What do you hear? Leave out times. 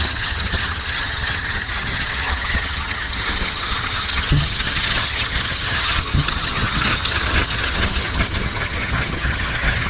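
Lit wooden matches burning close to the microphone, a steady crackling hiss with a few sharp ticks.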